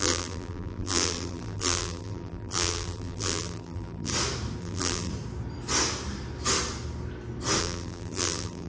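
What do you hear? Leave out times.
Forceful breathing in time with two-hand kettlebell swings.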